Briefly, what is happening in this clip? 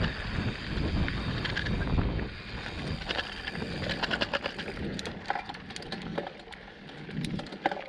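Mountain bike ridden over rough ground, with wind rushing on the camera microphone and the bike's frame and parts rattling and knocking over bumps. It turns quieter and more broken.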